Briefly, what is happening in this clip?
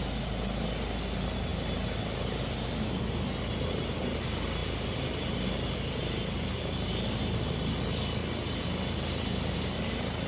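Airbus H135 helicopter's twin turbines running and rotors turning while it sits on the ground before takeoff: a steady turbine whine over the rotor noise.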